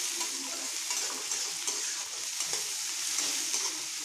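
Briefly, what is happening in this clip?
Freshly added chopped onions sizzling in hot oil in a steel kadhai while being stirred around the pan.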